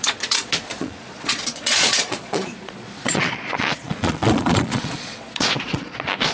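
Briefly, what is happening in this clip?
Metal parts and a screwdriver handled on a workbench.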